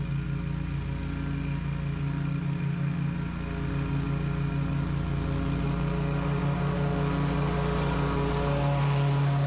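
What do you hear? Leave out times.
32-inch Toro Grandstand stand-on mower running steadily while mowing, growing louder as it comes up close.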